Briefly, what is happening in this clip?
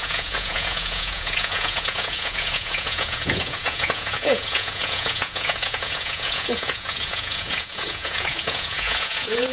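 Pieces of pindang tongkol (boiled salted tuna) frying in hot oil in a non-stick frying pan: a steady sizzle with fine crackling spatter as the pieces are turned with a spatula.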